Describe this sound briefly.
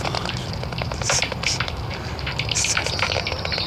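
Noctule bats chattering at the entrance of their tree-hole roost.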